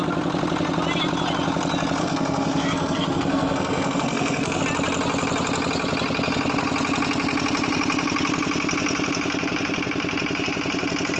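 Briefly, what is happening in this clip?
Engine of a wooden passenger boat running steadily at an even pitch while under way on the river.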